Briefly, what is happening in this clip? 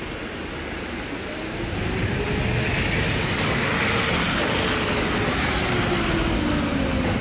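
Double-decker buses idling and moving off on a wet road: low engine rumble over the hiss of wet tarmac.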